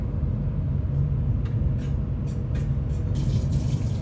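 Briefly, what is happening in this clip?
A metal spoon scooping and scraping in a cut-glass dessert bowl, with scattered light clinks.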